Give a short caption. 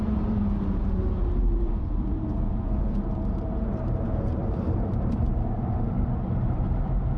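BMW 420i Gran Coupe's turbocharged four-cylinder engine, tuned and fitted with a Bastuck catback exhaust, heard from inside the cabin at high revs on track.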